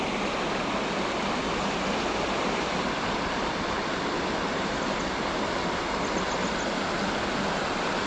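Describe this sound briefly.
Steady rush of flowing water, an even hiss that does not change.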